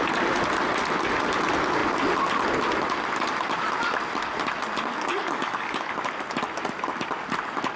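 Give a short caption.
A stadium crowd applauding.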